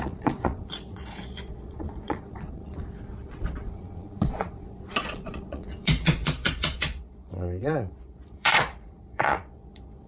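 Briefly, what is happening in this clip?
Sharp metal taps as a socket is knocked against to drive a worn bush out of a moped swinging arm held in a steel bench vise.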